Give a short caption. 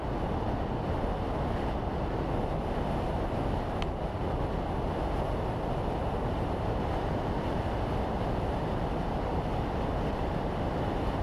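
Steady wind rush and road noise on a handlebar-mounted GoPro's microphone as a road bike rides along a tarmac lane at speed.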